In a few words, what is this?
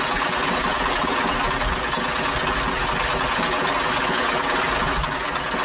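farm machinery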